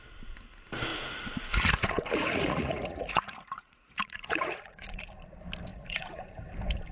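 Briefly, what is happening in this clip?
A person jumping off a diving board into a deep pool.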